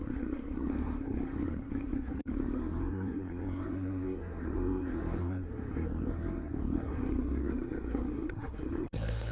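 Hero Xpulse 200 4V's single-cylinder engine revving up and down under load as the motorcycle climbs a steep, rough off-road trail. The sound drops out briefly twice, about two seconds in and near the end.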